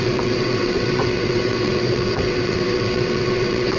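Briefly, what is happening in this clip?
A wooden spoon stirs a simmering wok of chicken and white radish.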